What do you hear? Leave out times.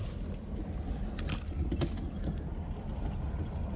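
Bass boat outboard motor running under throttle as the boat pushes out through a willow tree.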